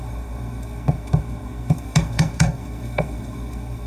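Wooden spoon working thick split pea soup in a stainless steel pot, knocking lightly against the pot about seven times, with the sharpest knocks a little past two seconds in.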